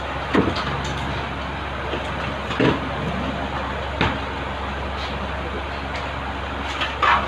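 Four short, sharp knocks over a steady low hum, the loudest about two and a half seconds in.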